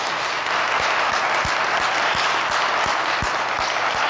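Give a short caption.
Congregation applauding.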